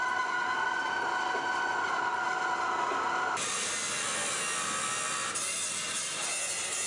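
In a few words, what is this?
angle grinder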